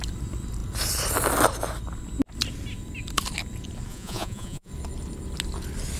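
Crunchy bites and chewing of raw vegetables such as radish, in short clips cut together, the sound breaking off abruptly twice. A steady low rumble lies underneath.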